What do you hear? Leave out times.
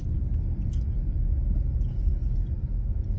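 Steady low road rumble heard inside the cabin of a moving car, from engine and tyres.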